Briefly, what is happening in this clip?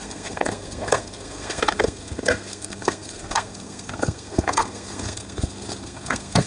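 Plastic push clips being pressed one after another into a plastic radiator support cover: about a dozen sharp clicks and snaps at irregular intervals.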